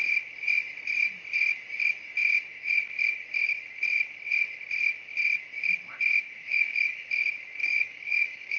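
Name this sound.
cricket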